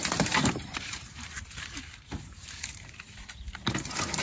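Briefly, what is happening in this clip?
Rustling and scattered knocks as tangled tall grass is pulled out from under a lawn tractor's mower deck, with the engine switched off.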